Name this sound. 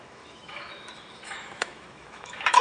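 metal fittings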